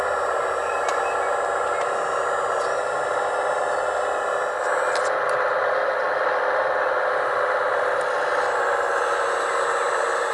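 Hydraulic pump of a radio-controlled model excavator running steadily, an even sound without a clear pitch, as the arm works a load hung on chains.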